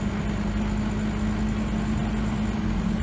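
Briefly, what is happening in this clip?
Scania OmniCity single-decker bus heard from inside the passenger saloon: a steady low diesel engine drone over road noise.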